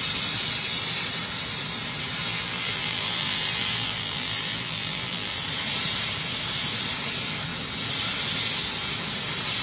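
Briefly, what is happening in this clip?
Bell 430 twin-turbine helicopter running on the ground with its main rotor turning: a steady, loud turbine hiss and rotor noise.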